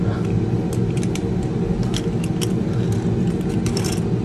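Scattered small clicks and taps of 3D-printed plastic linkage parts being handled and fitted together, including a plastic C-clip pressed onto a post, over a faint steady hum.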